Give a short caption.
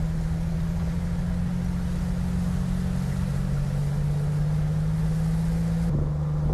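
Daihatsu Hijet microvan's engine droning steadily at road speed, heard from inside the cabin over a constant hiss of heavy rain and road noise.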